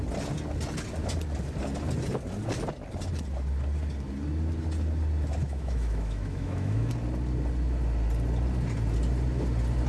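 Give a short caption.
Off-road 4x4's engine heard from inside the cab while driving a snowy, rough lane.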